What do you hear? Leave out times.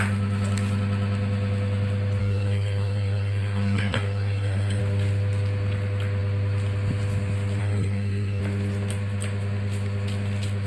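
A kitten batting at a plastic ball-track toy on a plastic sheet: scattered light clicks and taps.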